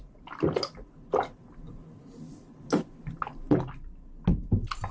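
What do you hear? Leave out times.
Close-miked mouth sounds of a person eating fire noodles and drinking water: wet lip smacks and tongue clicks, a couple of breathy exhales, and gulps of water swallowed from a glass.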